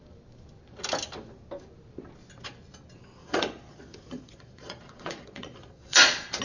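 Socket ratchet clicking in scattered ticks while a mounting nut is tightened on a riding mower's steering plate assembly. Two louder metal clinks come near the end.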